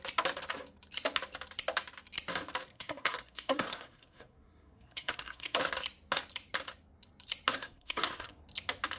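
Hand glass nippers chopping glass into small pieces: repeated sharp snaps, about two or three a second, with small shards clinking inside a plastic jug used as a chip shield. The snapping pauses for about a second midway, then resumes.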